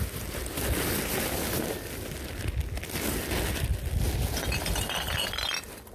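Full green plastic rubbish bags rustling as they are grabbed and lifted, with clinking from the rubbish inside; the rustling stops about five and a half seconds in.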